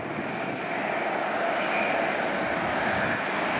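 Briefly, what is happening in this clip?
Train passing on the main line.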